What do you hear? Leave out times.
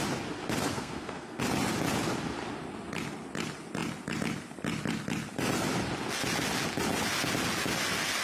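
A 1000-shot firework cake firing shot after shot in quick, dense succession.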